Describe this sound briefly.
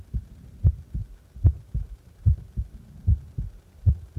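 Human heart beating at rest.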